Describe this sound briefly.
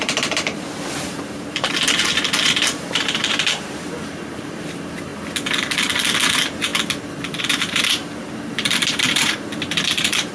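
Mechanical keyboard with vintage Cherry MX Black switches on an aluminium plate being typed on: runs of rapid keystrokes in bursts, with short pauses between them.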